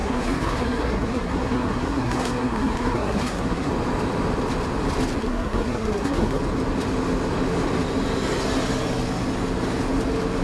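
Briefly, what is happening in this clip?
Engine and road noise inside the cab of a new VW Worker 15-180 4x4 truck cruising on a highway.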